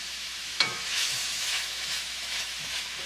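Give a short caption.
Sliced peppers, onions and asparagus sizzling in a cast iron skillet while a wooden spatula stirs them, with several sharp knocks of the spatula against the pan.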